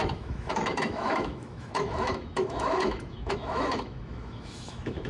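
Harbor Freight electric cable hoist jogged in several short bursts as it takes the weight of an air-conditioner condenser. Each run starts with a click and whirs for well under a second, and the bursts stop about three and a half seconds in.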